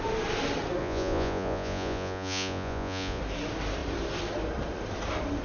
:jaramanah: :at the iraqi bakery: - one
Syria